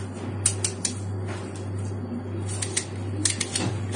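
Kitchen knife shaving the thin green skin off pieces of watermelon rind: scattered light scrapes and clicks, over a steady low hum.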